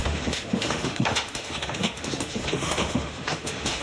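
Hailstones pelting a wooden deck and the ground: a dense, irregular clatter of sharp impacts over a steady hiss of falling hail.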